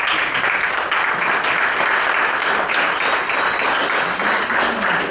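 Audience applauding: many people clapping densely, easing off near the end.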